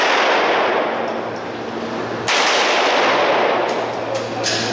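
Pistol shots cracking in an indoor range, each report followed by a long, dense echo off the hard walls; two sharp reports stand out, about two and a half seconds in and again near the end.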